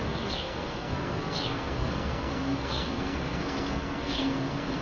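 A bird repeating a short, high, falling call note about once every second and a half, four times, over steady outdoor background noise.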